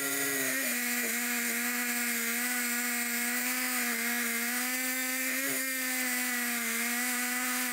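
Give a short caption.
Two-stroke chainsaw at full throttle, ripping lengthwise through a log in a homemade chainsaw mill.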